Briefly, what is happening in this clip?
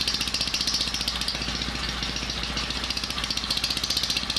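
Small portable generator engine running steadily.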